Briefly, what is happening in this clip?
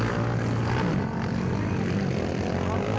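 Motocross dirt bike engines racing around the track, loud and continuous, their pitch rising and falling as riders rev through the corners.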